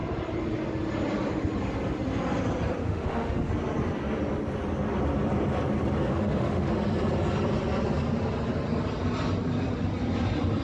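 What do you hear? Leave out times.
Airbus A320 jet flying low overhead on approach with its landing gear down.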